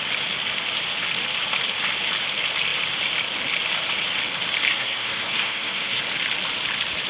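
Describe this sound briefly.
Steady light rain falling on wet pavement: an even hiss with small scattered drop hits.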